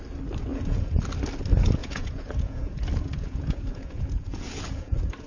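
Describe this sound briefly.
Niner RIP 9 mountain bike ridden fast down rocky singletrack: a continuous rumble of tyres on dirt, broken by irregular knocks and rattles as the wheels hit rocks and roots.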